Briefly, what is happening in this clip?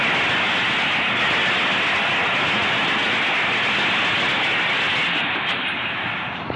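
Passenger coaches of the Pakistan Railways 127 Up Mehar Express passing at speed close by: a loud, steady rush of wheels on rail.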